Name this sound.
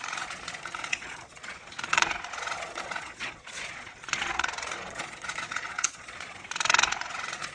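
toy motor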